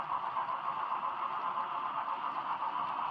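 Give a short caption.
N scale model freight cars rolling past on the track, their small metal wheels making a steady whirring clatter.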